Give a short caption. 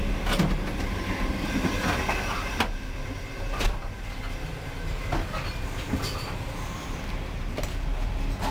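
Indian Pacific passenger train in motion, heard from inside the carriages: a steady low rumble with scattered clicks and knocks.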